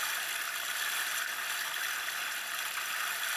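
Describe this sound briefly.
Water rushing and splashing along the hull of a moving boat as it pushes its bow wave, a steady rushing with no engine tone standing out.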